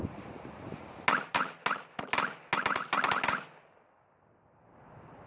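A small pack of Black Cat firecrackers going off in a rapid string of sharp pops lasting about two seconds, starting just over a second in.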